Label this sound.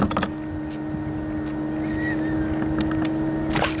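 knocks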